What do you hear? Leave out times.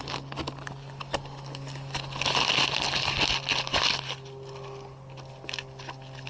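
Hands handling small Dzus clip hardware (springs and washers) and its packaging.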